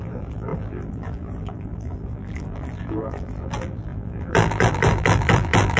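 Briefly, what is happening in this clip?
Wooden spoon stirring thick, cheesy pasta in a skillet.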